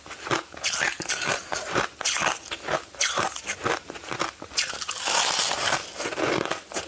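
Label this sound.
ice chewing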